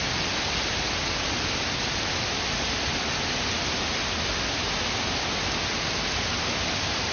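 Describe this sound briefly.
Heavy rain pouring down steadily on paving and trees, an even hiss that holds without let-up.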